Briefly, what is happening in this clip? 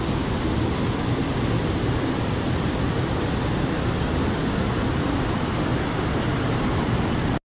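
Steady rushing noise of a swollen, muddy river in full flood.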